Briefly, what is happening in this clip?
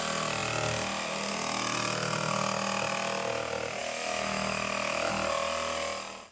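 Cordless drill boring into a hard plastic storage tote.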